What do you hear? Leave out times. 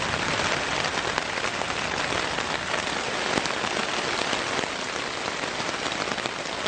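Rain pouring steadily on a tent's fabric.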